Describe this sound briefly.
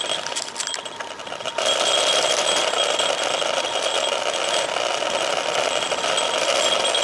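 Bicycle freewheel hub buzzing with rapid ticking as the bike coasts, over steady wind and tyre rush from riding.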